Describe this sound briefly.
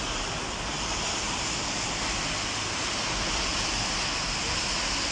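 Steady outdoor wind noise, with wind rumbling on the microphone under an even hiss.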